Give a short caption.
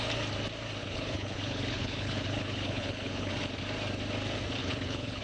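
ATV engine running steadily at an even speed, its pitch holding nearly constant.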